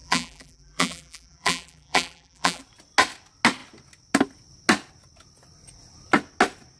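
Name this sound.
chopping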